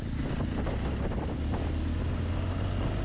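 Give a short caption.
Wind rushing over the microphone on a moving motorcycle, over a steady low engine drone.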